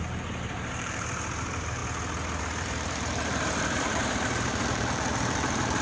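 Dodge Ram's 5.9 Cummins turbo-diesel idling steadily. It grows louder and brighter about four seconds in.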